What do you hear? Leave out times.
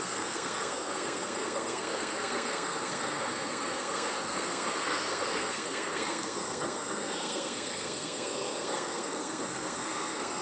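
Handheld butane torch running steadily, its flame singeing the fur off squirrel carcasses.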